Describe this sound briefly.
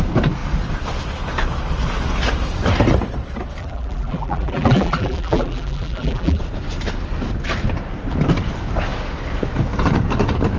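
Front-load garbage truck's diesel engine running in a steady low rumble, with irregular knocks, rattles and scraping over it.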